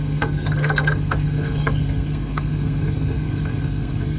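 A Craftsman 3/8-inch hand ratchet clicking in short, irregular strokes as a socket snugs down a new O2 sensor. The clicks come in a cluster in the first second and a half, then a few scattered ones, and one more near the end, all over a steady low hum.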